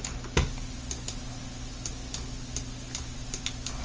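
Computer mouse clicks: about ten scattered single clicks, the loudest about three quarters of half a second in, over a faint steady low hum.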